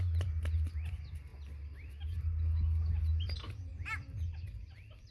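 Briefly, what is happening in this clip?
Chickens clucking now and then in the background over a low rumble on the microphone that swells and fades.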